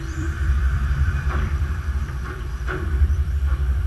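Electric radio-controlled touring cars running on an indoor track: a steady low rumble and a mid-pitched hum, a brief high rising motor whine near the start, and a few sharp knocks.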